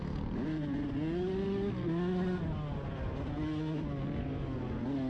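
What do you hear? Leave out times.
Yamaha dirt bike engine running hard on a trail, its pitch rising and falling over and over as the throttle is worked and the gears change, over wind rush and rumble.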